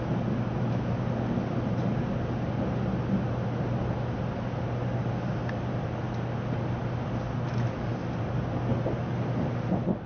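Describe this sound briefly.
Running noise heard inside a Shinkansen car: a steady low hum under an even rushing hiss.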